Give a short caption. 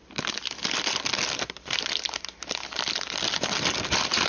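A model airliner being unboxed by hand: a cardboard box opened and its packaging crinkling and tearing, with scattered clicks and knocks.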